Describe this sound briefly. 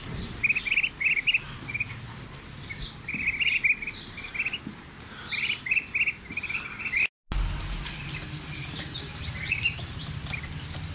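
Muscovy ducklings peeping in many short, rapid calls.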